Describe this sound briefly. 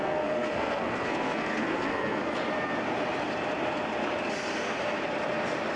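Class 37 diesel-electric locomotives with English Electric V12 engines running as they move through a depot yard, a loud steady engine drone with faint whining tones.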